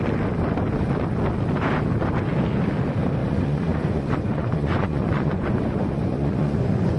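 Wind buffeting the microphone of a camera moving along a road, a steady loud rumble with a few brief stronger gusts.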